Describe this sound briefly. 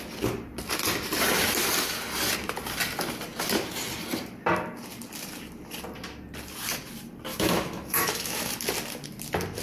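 Unpacking a cardboard box.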